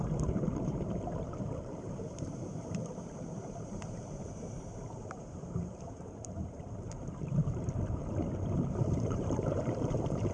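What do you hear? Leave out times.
Underwater sound of a scuba diver breathing through the regulator.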